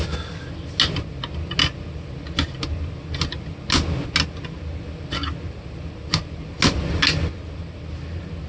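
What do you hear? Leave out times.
Metal fret rocker set down and moved across the frets of a guitar neck, checking that the frets are level.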